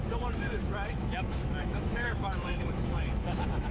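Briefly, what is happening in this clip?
Steady, loud engine drone inside the cabin of a small skydiving jump plane in flight. Several voices talk over it the whole time, but the words are lost in the noise.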